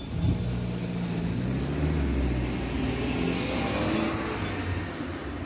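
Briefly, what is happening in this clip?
A car driving past close by.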